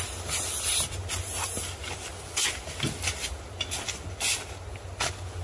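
Rustling and handling noise as a tarp and its line are adjusted, with scattered short rustles and one sharper knock about two and a half seconds in, over a steady low hum.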